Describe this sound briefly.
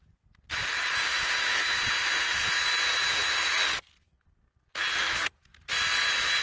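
Cordless drill spinning a cleaning attachment against the metal mounting face of a backhoe's engine thermostat housing, scrubbing off leftover gasket glue. It runs in long bursts with short pauses between them.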